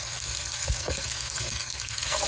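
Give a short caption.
Potato pieces sizzling in hot oil in a nonstick frying pan: a steady frying hiss, with a few light clicks.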